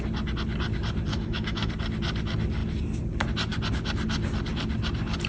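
A scratch-off lottery ticket being scratched: quick, faint, repeated scraping strokes rubbing the coating off the play spots.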